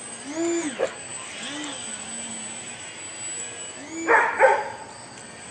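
A dog barking and whining excitedly as it chases a low-flying model plane: short whines that rise and fall in pitch, a sharp bark about half a second in, and a loud double bark a little past the middle.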